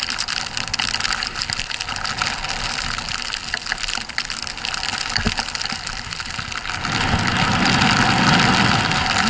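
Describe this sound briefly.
Skis running through deep powder snow, with wind rushing over the action camera's microphone during a downhill run.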